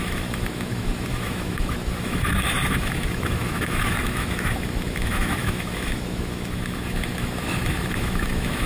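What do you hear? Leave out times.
River water running over a shallow stony riffle.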